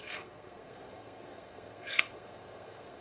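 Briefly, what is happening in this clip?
A metal ladle clinking and scraping against a cooking pot and a glass dish: a dozen or so scattered sharp clinks.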